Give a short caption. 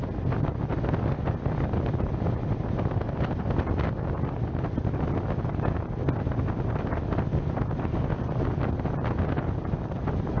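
Steady wind buffeting on a helmet-mounted action camera's microphone while riding a SYM Maxsym TL 508 scooter at a constant speed, with a low drone from the ride underneath.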